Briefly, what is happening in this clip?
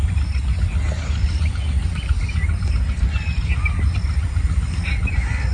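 Outdoor rural ambience.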